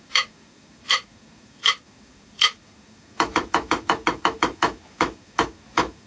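Drumstick strokes: four evenly spaced clicks as a count-in, then a struck rhythm of eight quick sixteenth-note strokes (two 'onigiri' groups) followed by four eighth-note strokes ('ta ta ta ta'). The count-in clicks are thinner and brighter than the fuller strokes of the rhythm.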